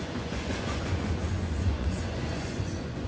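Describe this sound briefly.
Double-stack container cars of a CN freight train rolling past: a steady rumble of steel wheels on rail with clickety-clack over the rail joints, swelling and easing in loudness as the cars go by.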